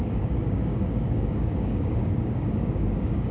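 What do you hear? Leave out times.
Steady cabin noise inside an Airbus A320-232 descending on approach, heard from a window seat over the wing: a constant low rumble of airflow and its IAE V2527 turbofan engines, with no change in pitch or level.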